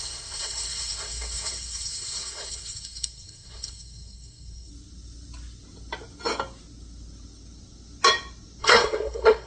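A grilled cheese sandwich sizzling as it fries in butter in a nonstick skillet; the sizzle dies away about three seconds in. Near the end come a few sharp clatters of spatula, plate and knife, the loudest sounds.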